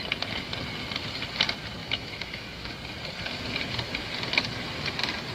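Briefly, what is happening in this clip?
Mehano HO-scale 2-6-0 camelback model steam locomotive running over sectional track and turnouts, its wheels giving faint, irregular light clicks and rattles over the rail joints.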